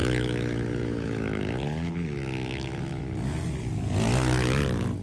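Motocross bike engines revving hard on the dirt track, their pitch climbing and dropping several times as the riders accelerate and back off.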